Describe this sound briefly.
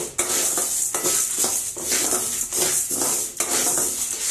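Metal spoon stirring whole black urad dal and dried red chillies in an aluminium kadai on a gas stove, scraping and clinking against the pan in quick repeated strokes.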